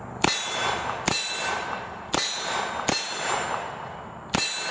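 Five revolver shots roughly a second apart, each followed by the clang of the bullet striking a steel silhouette target. The plate rings on with a steady tone after every hit.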